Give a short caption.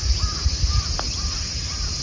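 Outdoor ambience: low wind rumble on the microphone, a steady high insect-like drone, and short repeated bird calls.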